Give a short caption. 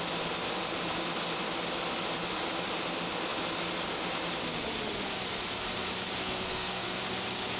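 Weigh wagon's auger unloading soybeans, a steady rushing hiss of pouring grain over an engine's hum.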